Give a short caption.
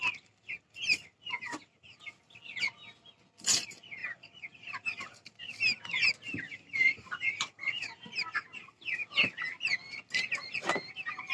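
A large flock of Vanaraja chickens clucking continuously, many short overlapping calls at once, with frequent sharp clicks mixed in.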